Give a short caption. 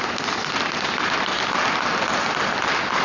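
Audience applauding.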